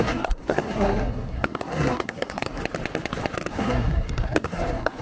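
Rapid, irregular cracking and popping of blank gunfire from a battle reenactment, many shots a second over a steady noisy background.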